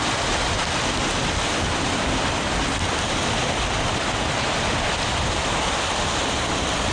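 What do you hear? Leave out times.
Wind buffeting the microphone over a steady wash of sea waves on the shore.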